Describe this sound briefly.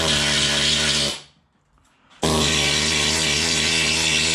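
Pneumatic needle scaler running against a rusty Jeep TJ steel frame rail, chipping scale and rust off the metal with a steady, loud buzz.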